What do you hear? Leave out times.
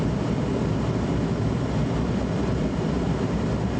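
Steady cabin noise of a Boeing 707 in flight: the drone of its Pratt & Whitney JT3D turbofan engines mixed with airflow rush, unchanging throughout.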